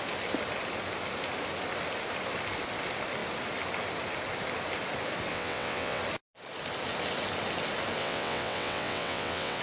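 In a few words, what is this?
rain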